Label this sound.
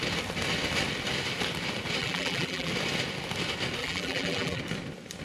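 firework fountain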